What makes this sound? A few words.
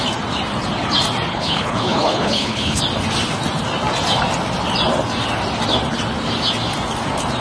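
chirping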